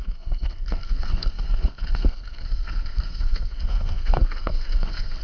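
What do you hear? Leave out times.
Downhill mountain bike descending fast over a rocky dirt trail: wind rushing over the camera's microphone as a constant rumble, with tyre noise and frequent sharp knocks and rattles as the bike hits rocks and roots.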